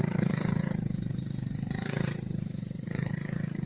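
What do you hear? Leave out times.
Motorcycle engine running while the bike carries a heavy load of logs.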